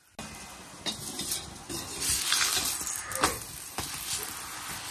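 Ghee sizzling on a finger-millet roti on a hot iron griddle over a wood fire, with a metal ladle scraping and tapping on it as the ghee is spread; it starts suddenly about half a second in.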